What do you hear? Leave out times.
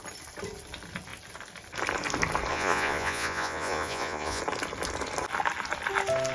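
Chicken drumsticks and nagaimo simmering in an enamelled cast-iron pot.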